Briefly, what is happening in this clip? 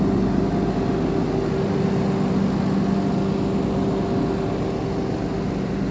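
Peterbilt 348's PACCAR PX-8 six-cylinder diesel engine idling steadily.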